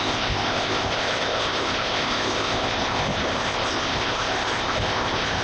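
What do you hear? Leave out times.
Shallow rocky stream running steadily over stones.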